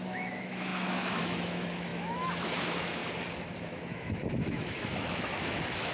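Small waves breaking and washing up over a shelly beach, swelling and ebbing. A faint steady drone stops about three seconds in, and wind buffets the microphone in a short burst about four seconds in.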